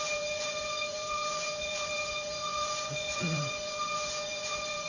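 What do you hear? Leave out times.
DATRON M8 Cube milling spindle roughing a metal block with a long insert cutting tool: a steady high whine of several tones over a hiss of coolant spray and flying chips.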